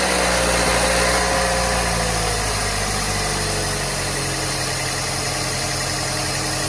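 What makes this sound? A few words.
car engine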